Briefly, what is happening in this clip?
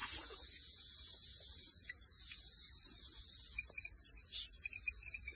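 Steady, high-pitched buzzing of an insect chorus, with faint rustling of leaves and stems close by.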